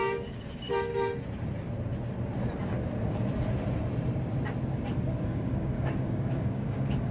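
A vehicle horn sounds two short blasts about a second apart, each a two-note chord, over the steady drone of a moving bus's engine and road noise.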